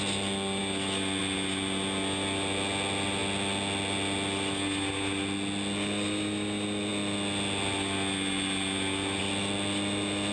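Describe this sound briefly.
Electric motor and propeller of a HobbyZone Super Cub RC model airplane in flight, heard close up from its underside: a steady buzzing whine that shifts slightly up and down in pitch a few times with throttle changes, over a hiss of rushing air.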